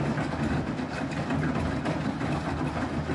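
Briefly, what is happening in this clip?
Beko WTK104121W washing machine's drum tumbling the load in the main wash, motor running and wet laundry and water sloshing. After a few light clicks and a thump.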